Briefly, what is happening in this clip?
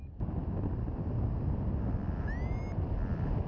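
Paragliding variometer beeping, a run of short tones that drift up and down in pitch: the climb tone that signals the glider is in rising air.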